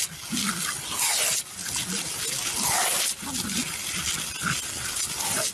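Garden hose spraying water in loud hissing surges, with a puppy yapping as it snaps at the jet.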